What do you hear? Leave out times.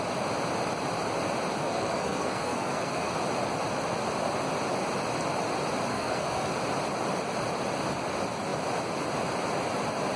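Fast mountain river rushing over rocks in white-water rapids, a loud, steady rush of water.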